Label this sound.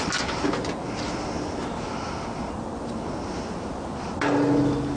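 knock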